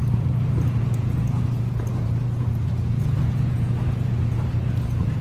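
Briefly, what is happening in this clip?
A horse's faint hoofbeats as it trots under a rider on soft arena dirt, over a steady low hum.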